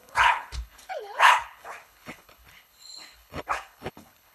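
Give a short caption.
Small chihuahua-type dog barking in short, sharp bursts, a few times.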